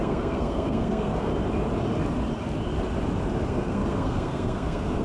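Heavy rain falling on a station platform and track, with strong gusty wind rumbling across the microphone: a loud, steady noise.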